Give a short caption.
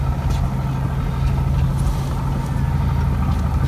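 Steady low mechanical hum, like an engine or motor running, with a few faint ticks.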